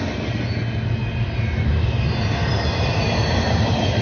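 Double-stack container well cars of a long freight train rolling past close by: a steady rumble of steel wheels on rail, with faint high-pitched wheel squeal over it.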